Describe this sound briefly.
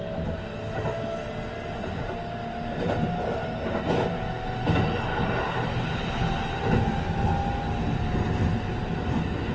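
Interior running sound of a Kintetsu 22000 series ACE limited express: a steady rumble of wheels on rail with a few brief knocks.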